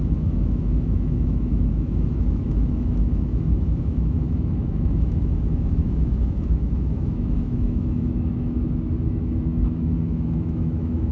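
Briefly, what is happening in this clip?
Boeing 737-800's CFM56-7B turbofans at takeoff thrust, heard from the cabin over the wing, with a heavy runway rumble.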